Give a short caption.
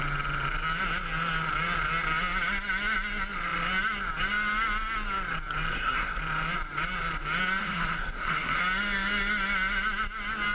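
Ice kart's engine running under load from an onboard camera, its pitch rising and falling again and again as the engine speed changes through the corners.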